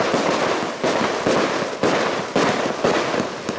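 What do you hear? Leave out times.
ACME Fireworks AC2609 aerial firework shots going off one after another.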